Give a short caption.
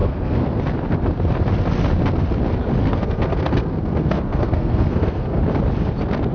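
Heavy wind buffeting a microphone held out of the window of a moving passenger train, over the running noise of the train on the rails, with a few sharp clicks scattered through it.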